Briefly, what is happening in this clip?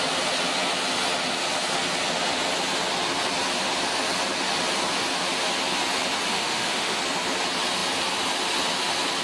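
FC8001 Gold Vulkan firework fountain burning.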